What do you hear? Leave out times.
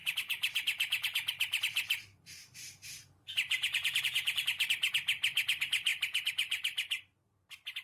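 Kapas tembak songbird singing.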